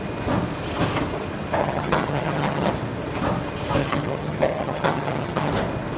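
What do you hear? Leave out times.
Book-binding machinery running: a steady hum.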